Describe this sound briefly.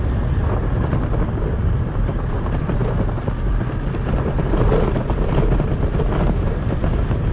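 Kymco's engine running steadily while riding along a gravel road, mixed with a steady low rumble of road and wind noise.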